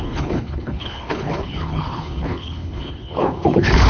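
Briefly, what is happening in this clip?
Farmyard animals moving out of a barn.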